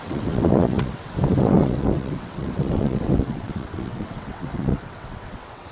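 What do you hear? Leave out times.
Wind buffeting the microphone in repeated gusts.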